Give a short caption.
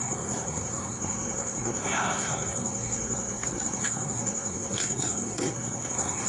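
Light metallic clicks and rustling from hands working a piston ring compressor around a piston, compressing its rings to fit the cylinder bore.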